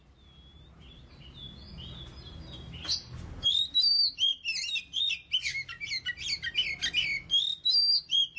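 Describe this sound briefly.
Oriental magpie-robin (kacer) singing in the 'ngetem' style.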